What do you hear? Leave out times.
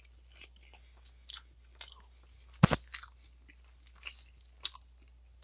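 Close-miked chewing of leafy salad: crisp crunches and wet mouth clicks.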